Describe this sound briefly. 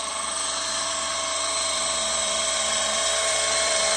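Radio-controlled scale AS 350 helicopter (Funkey fuselage) in flight: a steady, high-pitched whine of motor, gears and rotor.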